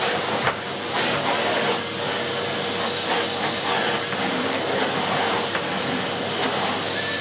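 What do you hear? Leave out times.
Numatic James JVP180 bagged 620-watt vacuum cleaner switched on.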